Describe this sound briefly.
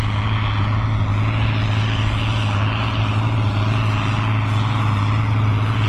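Big diesel tractor engines working under heavy load as they pull ploughs, a loud, steady deep drone.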